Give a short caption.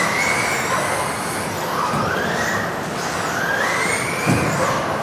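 Electric RC off-road buggies racing on a hall floor, their motors whining and rising and falling in pitch as they accelerate and brake, over tyre noise.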